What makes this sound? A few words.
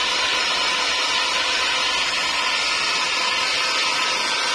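electric blower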